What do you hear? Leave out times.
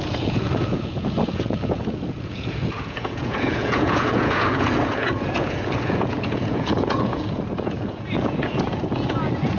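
Wind noise on the microphone with indistinct voices nearby, and bicycles riding over grass with short knocks and rattles.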